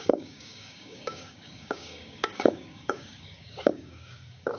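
Metal spoon scraping and clinking against a metal kadai as an okra stir-fry is stirred, with sharp, irregular knocks roughly every half second.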